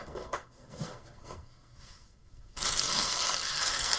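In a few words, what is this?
packaging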